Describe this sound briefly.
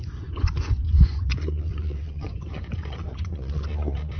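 Close-up eating sounds of chicken eaten by hand: scattered small smacks and wet clicks of chewing and handling food, over a steady low rumble.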